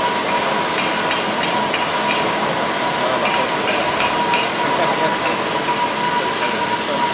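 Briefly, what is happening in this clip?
GZK4240 double-column automatic bandsaw cutting through a bundle of square steel bars: a steady hiss of blade on metal with a constant whining tone over it.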